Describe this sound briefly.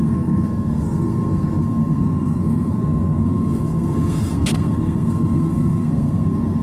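Steady low rumble of a Boeing 737-900ER cabin on the ground before takeoff, with a thin steady whine over it and a few light clicks.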